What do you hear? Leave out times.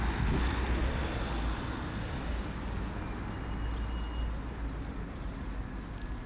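City road traffic.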